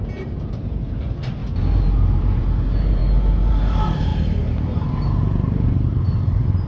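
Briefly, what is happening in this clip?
Heavy road traffic passing close.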